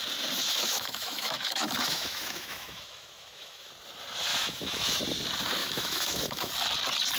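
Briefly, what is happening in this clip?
Snowboards scraping and carving over slushy snow, in two long swells as two riders come down one after the other, with a few sharp scrapes and knocks of the board edges.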